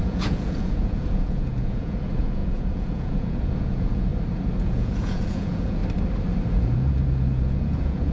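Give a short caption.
Car driving slowly on wet pavement, heard from inside the cabin: a steady low engine and road rumble with scattered light clicks.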